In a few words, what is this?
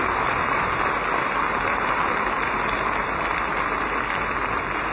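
audience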